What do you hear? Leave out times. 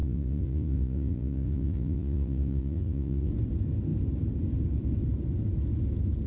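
Jet airliner cabin noise heard from a window seat over the wing: a loud, steady low rumble as the plane rolls along the ground.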